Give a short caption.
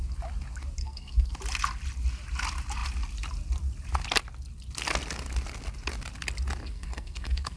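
Seawater sloshing and splashing in irregular bursts, with a steady low rumble underneath.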